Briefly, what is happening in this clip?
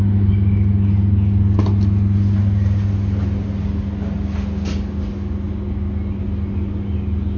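A steady low mechanical hum, with scattered clicks and handling knocks.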